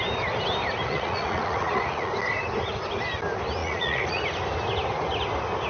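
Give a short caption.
Songbirds chirping over the low rumble of a Stanier Black 5 steam locomotive approaching slowly.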